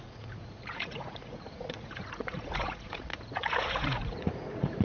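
People wading barefoot through cold shallow water, with splashing and sloshing, plus scattered knocks and clatter as gear is handled. A louder splash comes about two and a half seconds in, and a few sharp knocks come near the end.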